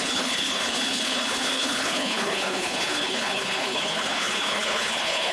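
Several midget race car engines running together, their pitches overlapping and rising and falling as the cars go round.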